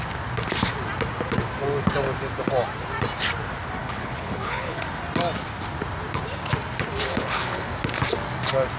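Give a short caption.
Basketball dribbled on an outdoor hard court: sharp bounces coming in quick, uneven runs.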